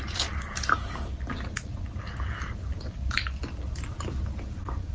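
People chewing jelly beans: scattered small clicks and squishes of biting and chewing, over a low steady hum.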